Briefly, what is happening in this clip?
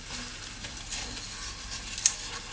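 Dry rustling and scraping of cardboard egg-crate trays being handled and rubbed against a plastic tub.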